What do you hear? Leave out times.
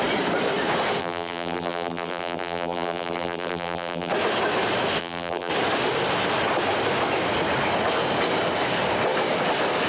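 A Freightliner Class 66 diesel freight train with a long rake of container wagons passing at speed.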